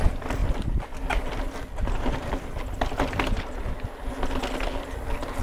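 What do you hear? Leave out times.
Mountain bike descending a dirt trail: a steady low rumble of tyres and air over the handlebar-mounted camera, with the bike rattling and giving irregular sharp clicks and knocks as it runs over bumps and compressions.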